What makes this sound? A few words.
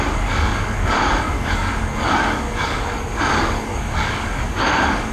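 breathing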